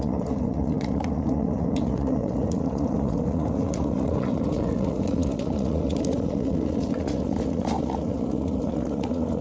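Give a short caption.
Wood-fired rocket heater burning hard: the fire drawing through the feed tube makes a steady low rush, with scattered faint crackles from the burning sticks.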